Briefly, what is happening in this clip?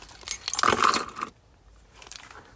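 A bunch of keys jangling and clinking in the hands while a new keychain is fitted onto the key ring.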